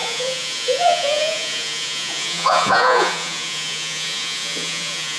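Small electric motors of a SYMA S102G toy RC helicopter's coaxial rotors whirring steadily as it hovers. There is a short loud vocal cry about three seconds in.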